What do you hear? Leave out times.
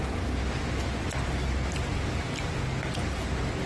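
Metal spoon stirring fried rice in a nonstick frying pan, scraping and clicking against the pan at irregular moments.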